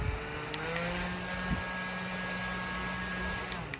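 Small handheld battery-powered fan running, switched up through its three speeds: its motor whine climbs in pitch over the first second or so, then holds steady until it stops shortly before the end.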